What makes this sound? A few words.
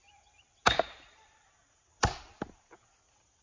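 axe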